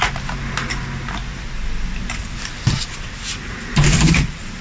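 A few separate keystrokes on a computer keyboard, faint clicks spaced out while a short command is typed, with a louder knock about four seconds in.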